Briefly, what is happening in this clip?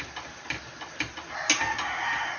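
Metal spatula stirring taro leaves in a stainless-steel frying pan, making faint, irregular clicks and taps against the pan.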